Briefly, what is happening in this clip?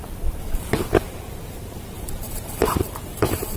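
Land tortoise shells knocking together in a butting duel.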